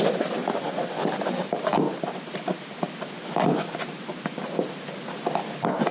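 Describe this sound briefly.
Handling noise on a workbench.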